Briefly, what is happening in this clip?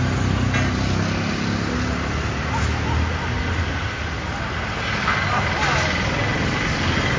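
Indistinct background voices over a steady low engine rumble.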